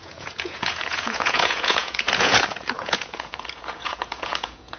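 Crinkly plastic snack bags being handled: a rapid, irregular crackling, busiest about one to three seconds in, as a bag of chips is picked up and gripped.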